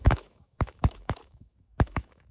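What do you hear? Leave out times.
A quick run of shotgun blasts.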